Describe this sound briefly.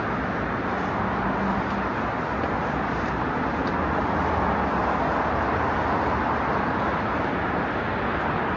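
Street ambience of road traffic.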